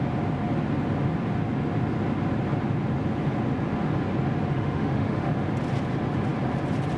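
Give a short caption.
Steady in-flight cabin noise of a Boeing 777-300ER airliner: the even rush of airflow and the hum of its twin GE90 jet engines heard from a seat inside the cabin, with a faint steady tone running under it.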